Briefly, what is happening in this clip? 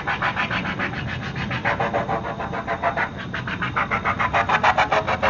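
Trumpet played with an extended technique.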